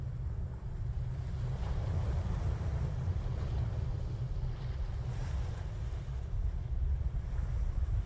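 Sea waves washing in over breakwater boulders, swelling every few seconds, under a heavy rumble of wind buffeting the microphone.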